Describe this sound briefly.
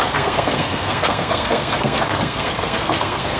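Triangular trimming tool twisting and scraping into a clay candlestick to hollow out its stem: a faint, irregular scratchy crackle of clay being shaved away.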